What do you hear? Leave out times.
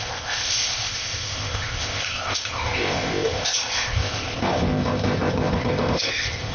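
Metal spatula scraping and tapping in a stainless steel wok over a faint sizzle of frying egg and enoki mushrooms, with a few sharp clinks.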